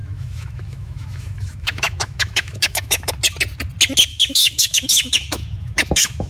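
Young long-tailed macaque giving a rapid series of short, harsh high squeals, about four to five a second, starting about one and a half seconds in and loudest near the middle of the run.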